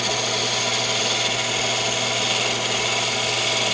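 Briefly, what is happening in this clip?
Wood lathe running while a roughing gouge shears along a spinning wooden pepper-mill blank, a steady hissing cut over the motor hum.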